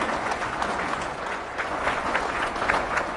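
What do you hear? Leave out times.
Audience applauding: many hands clapping at once.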